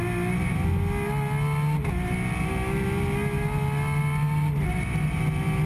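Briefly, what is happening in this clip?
Ferrari 599XX Evo's V12 engine at full throttle, heard from inside the car.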